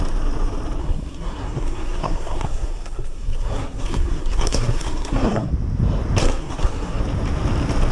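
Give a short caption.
Downhill mountain bike ridden fast on a dirt trail: wind rumbling over the mounted camera's microphone, tyres on dirt and the bike's frame and chain rattling, with sharp knocks over bumps.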